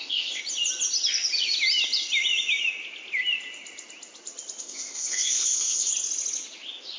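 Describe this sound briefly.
A songbird singing.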